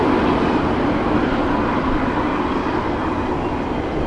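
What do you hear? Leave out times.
V/Line VLocity diesel multiple unit running past along a station platform: a steady diesel engine drone mixed with wheel and rail noise.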